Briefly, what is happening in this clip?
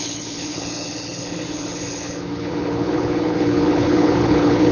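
Bench grinder motor running steadily while the edge of a Gerber machete is held against its compound-loaded MDF stropping wheel.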